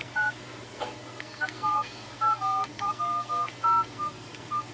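Philips E105 feature phone's keypad playing DTMF dialing tones as a number is keyed in: about a dozen short two-note beeps at an uneven pace, over a low steady hum.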